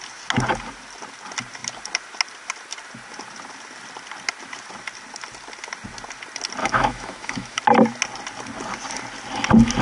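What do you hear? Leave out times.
Muffled underwater knocks and rustles with scattered faint clicks, from a spearfisher handling his speargun, spear shaft and a speared European sea bass.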